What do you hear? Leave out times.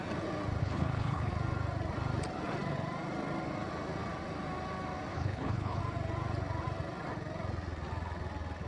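Bajaj Boxer 100 cc motorcycle's single-cylinder engine running while riding, its pitch rising and falling with the throttle.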